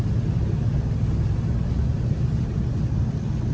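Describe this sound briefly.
Steady low drone of a car's engine and tyres on a wet road, heard from inside the cabin.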